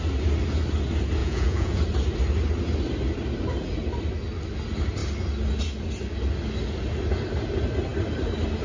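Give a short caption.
Freight train cars (covered hoppers and tank cars) rolling past close by: a steady low rumble with the clickety-clack of wheels over rail joints.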